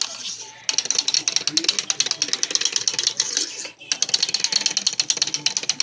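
Small plastic wind-up toy squirrel's clockwork running: a rapid, even clicking of about ten clicks a second. It stops twice briefly, just after the start and about three and a half seconds in, then resumes.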